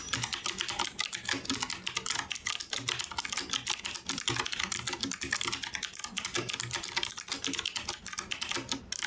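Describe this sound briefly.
Fast typing on an E-Yooso Z686 compact mechanical keyboard with stock blue clicky switches: a dense, rapid stream of sharp key clicks, broken by a few brief pauses.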